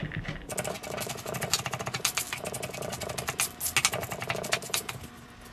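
Chef's knife chopping pecans on a plastic cutting board: rapid, uneven knocks of the blade against the board, several a second. They stop abruptly just before the end.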